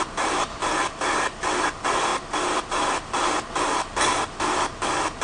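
Footsteps of someone walking down a hallway while filming on a phone: soft, even pulses of noise a little over two a second.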